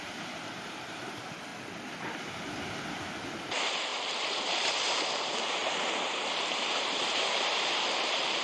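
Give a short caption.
Sea waves breaking and washing on a sandy beach in a steady rush.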